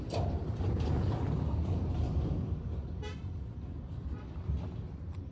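Truck engine rumbling low and fading as the truck slows to a stop on the road, with a short horn toot about three seconds in.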